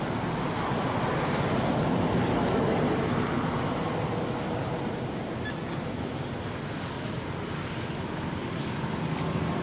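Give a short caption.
Steady outdoor background noise, an even low rumble that slowly swells and eases, with no clear calls or knocks standing out.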